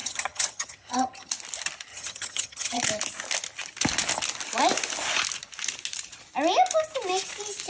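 Wrapping crinkling and tearing as a strip is peeled off a plastic toy surprise ball, a run of quick crackles. Brief child vocal sounds come in a few times.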